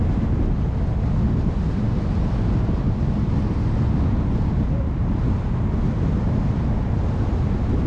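Steady low rumble of wind buffeting the microphone, mixed with road noise from a car driving along.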